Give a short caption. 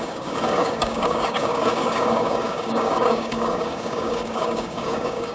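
Motorised stage curtain running as it draws across a cinema screen.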